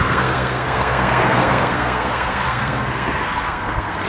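A low, steady engine hum with a rushing noise that swells about one and a half seconds in and then slowly fades, like a motor vehicle going by.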